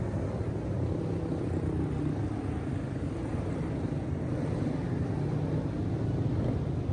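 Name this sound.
race car engines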